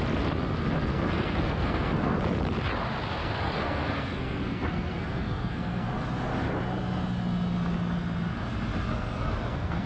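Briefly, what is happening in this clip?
Yamaha R15 V3's 155 cc single-cylinder engine heard from onboard on a track lap, its pitch rising and falling with throttle and gear changes, under steady wind rush on the microphone.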